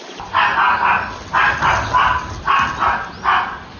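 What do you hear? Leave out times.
A dog barking.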